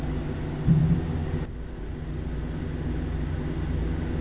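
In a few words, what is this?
machine hum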